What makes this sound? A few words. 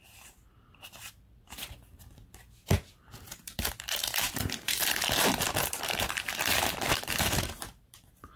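booster pack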